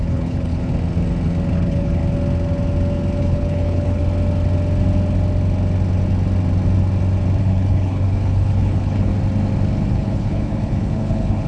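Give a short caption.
Car engine running with a slowly rising pitch.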